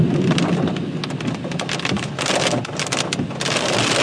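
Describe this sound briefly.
Heavy rain pattering on a car's windshield and roof, heard from inside the moving car.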